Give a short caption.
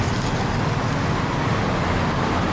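Street traffic running steadily.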